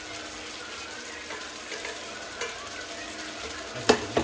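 Steady sizzling hiss of cooking on the stove with a few faint clinks, then near the end two loud, ringing metal clanks as a stainless steel pot is set down on the ceramic hob.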